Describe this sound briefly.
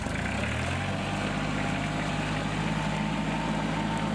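Kubota L3130 tractor's diesel engine running just after starting.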